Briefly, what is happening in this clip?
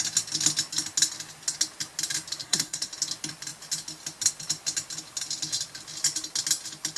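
Long fingernails tapping and scratching quickly over a Blue Yeti microphone's metal mesh grille and metal body: a dense run of light clicks.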